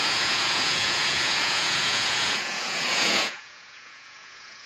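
High-pressure washer jet spraying water onto a car: a loud, steady hiss that drops away abruptly about three and a half seconds in, leaving only a faint hiss.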